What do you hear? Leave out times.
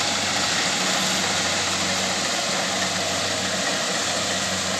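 Kubota DC105X rice combine harvester's diesel engine and threshing machinery running steadily under load, with a low hum and a broad mechanical din.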